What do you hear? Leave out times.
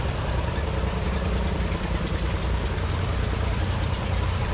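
Sawmill machinery's engine running steadily, a loud, even low drone.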